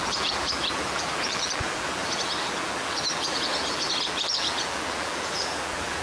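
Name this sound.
ambience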